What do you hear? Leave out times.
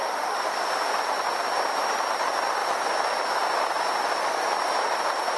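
Steady rush of airflow over a wingtip-mounted camera on a Zenith CH 650 light aircraft in flight, mixed with the aircraft's engine and propeller, with a thin steady high whine above the rush.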